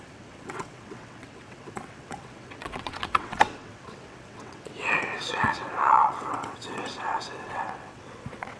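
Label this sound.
clicks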